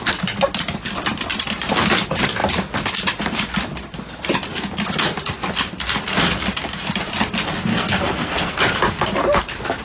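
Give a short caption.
Pet chihuahuas in wire crates, with irregular clicking, rattling and rustling as the crates are tended.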